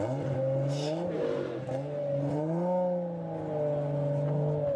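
Nissan Skyline R33's straight-six engine revved while the car stands, its pitch climbing to a peak about three seconds in, easing a little and then held steady at raised revs.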